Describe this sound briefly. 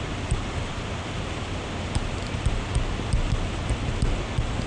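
Stylus tapping and clicking on a tablet screen during handwriting.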